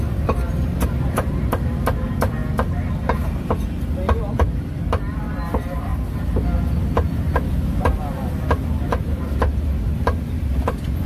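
Steel cleaver chopping roast pork on a thick wooden chopping block: a steady run of sharp chops, about two to three a second.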